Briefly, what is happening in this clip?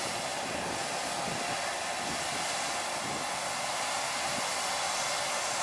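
Claas Lexion 7500 combine harvester at work in barley, unloading on the move beside a John Deere tractor and grain trailer: a loud, steady rush of engine and threshing machinery.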